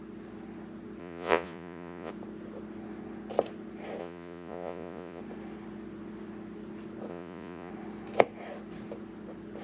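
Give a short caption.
Sharp knocks and clicks from kitchen work: about five loud ones at irregular intervals, with fainter ticks between, over a steady low hum.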